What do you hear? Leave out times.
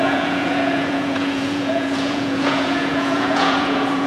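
A steady electrical-sounding hum under a haze of background noise, with faint indistinct voices and a few sharp clicks or knocks.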